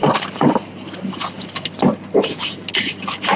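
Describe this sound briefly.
Scattered quiet rustles and soft taps of an oat, butter and brown-sugar crumble mixture being rubbed together by hand in a bowl.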